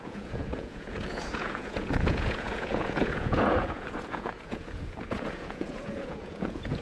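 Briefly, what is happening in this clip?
Mountain bike riding fast down a dirt forest trail: tyre rumble over dirt and roots with wind buffeting the microphone, swelling and fading with speed, and the bike rattling with frequent clicks and knocks.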